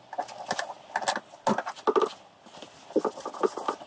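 Hand tools clicking, clinking and knocking against a plastic wheel arch and the car's body as the arch is fitted, with a sharp knock about halfway through.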